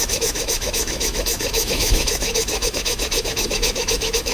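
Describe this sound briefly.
A knife blade scraping the coating off a paper scratch-off card: a steady run of fast, fine scratching strokes.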